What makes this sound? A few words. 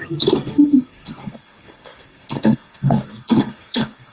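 clicking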